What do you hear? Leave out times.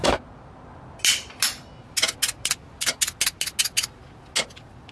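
A hand tubing bender being handled on a steel bench: its metal parts clatter and scrape.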